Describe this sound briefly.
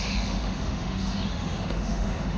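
Steady rumbling noise with a low hum, vehicle-like, under a high repeating insect trill.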